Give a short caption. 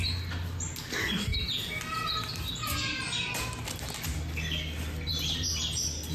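A cat leaping and playing on a laminate floor.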